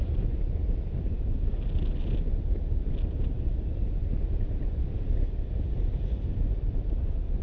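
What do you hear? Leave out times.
Wind buffeting the microphone of a paraglider pilot's pole-mounted camera in flight: a steady low rumble.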